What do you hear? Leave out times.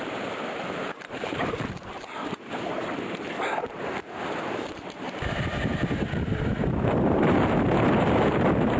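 Rushing mountain stream tumbling over rocks, a steady hiss of water.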